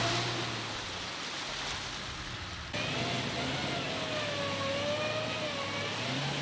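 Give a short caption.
Off-road 4x4's engine running and revving under load, its pitch rising and falling.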